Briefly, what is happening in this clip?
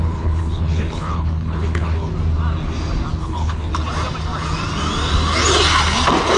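Arrma Outcast 8S RC truck's brushless electric motor whining, its pitch rising and falling as it speeds up and slows, over a steady low rumble.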